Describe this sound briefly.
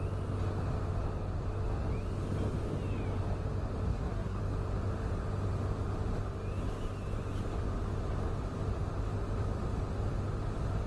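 Small step-through motorbike's engine running steadily at cruising speed, under a constant rush of wind noise on the microphone.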